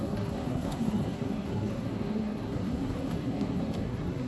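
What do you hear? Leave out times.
Steady engine and road rumble heard from inside a car's cabin as it drives slowly along a rough dirt track, with a few short clicks and rattles scattered through it.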